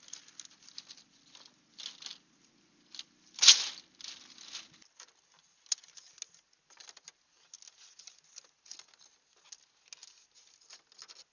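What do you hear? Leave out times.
Dry bamboo poles and split-bamboo slats knocking and clattering as they are handled and laid on a floor frame, with rustling and scraping in between.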